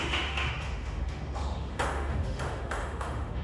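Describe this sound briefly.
Table tennis ball clicking as it strikes the table and the bats.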